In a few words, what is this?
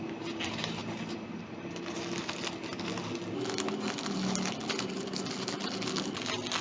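plastic bag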